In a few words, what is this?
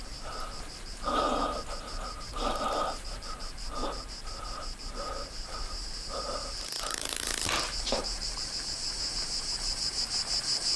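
cicada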